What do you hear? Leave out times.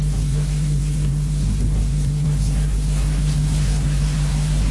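Steady electrical mains hum with a faint hiss, with no other sound: the hum of an old silent home movie's tape transfer.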